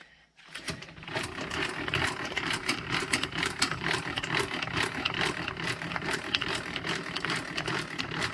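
Trailer A-frame tongue jack being cranked down, starting about half a second in: its gears make rapid, even clicking over a steady low hum.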